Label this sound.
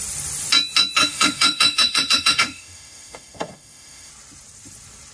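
hammer on metal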